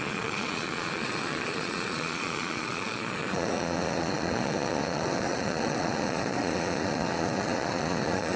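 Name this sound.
flamethrower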